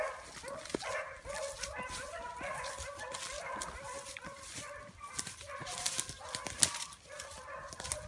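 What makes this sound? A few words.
hounds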